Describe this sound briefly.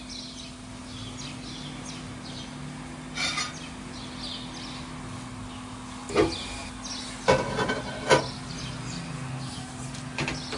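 Kitchen work sounds: a low steady hum with a few knocks and clinks.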